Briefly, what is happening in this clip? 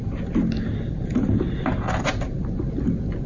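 Kittens scuffling on a plastic toy wrestling ring and carpet: irregular soft knocks, taps and scrabbling clicks from paws and bodies.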